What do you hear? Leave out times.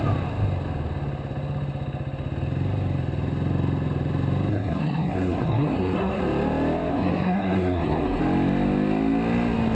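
KTM Duke 125's single-cylinder four-stroke engine idling steadily.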